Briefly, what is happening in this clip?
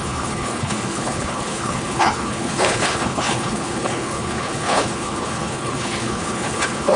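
Light scattered clicks and taps of a steel rule and pencil being handled against a guitar's wooden rims as positions are marked, over a steady faint hum.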